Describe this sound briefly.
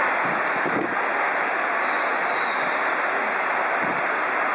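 A steady rushing background noise with no distinct events.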